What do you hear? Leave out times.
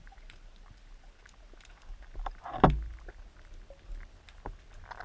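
Underwater sound through a camera housing.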